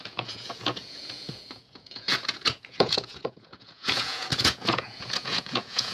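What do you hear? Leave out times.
Plastic packaging being handled.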